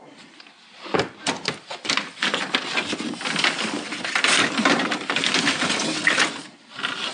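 Wooden boards and sticks clattering and knocking together as a hand rummages through a stack of lumber leaning against a wall. The knocks come thick and irregular from about a second in, with a louder knock near the end.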